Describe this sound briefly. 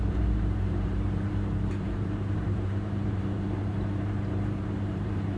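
Rex RL12X front-loading washing machine in the wash phase of its 40°C wool programme, running with a steady hum.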